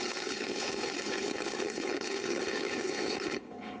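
Stick-electrode arc welding on steel: the arc crackles and sizzles steadily, then cuts off suddenly about three and a half seconds in as the arc is broken.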